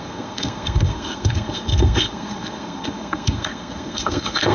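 Fingers handling paper stickers on a magazine page: scattered light clicks and paper rustles, with a few soft thumps of pressing on the page in the first couple of seconds and a sharper tap near the end.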